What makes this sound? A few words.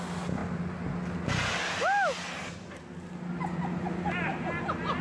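air blast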